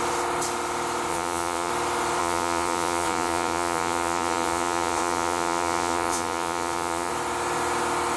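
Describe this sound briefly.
LVLP gravity-feed spray gun hissing steadily as it sprays paint, over the steady hum of a 29-gallon air compressor running. A few faint clicks come through.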